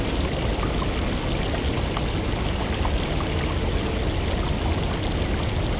schwedt/oder: riverbank - the city, the country & me: drain pipe
water from a drain pipe runs in to the oder river, some boys play with fireworks
the city, the country & me: january 2, 2014